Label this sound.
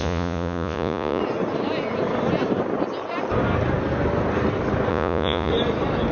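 traffic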